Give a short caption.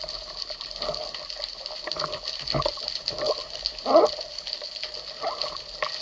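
Underwater sound picked up by a camera mounted on a speargun: a steady hiss with scattered clicks and knocks and short bubbling gurgles.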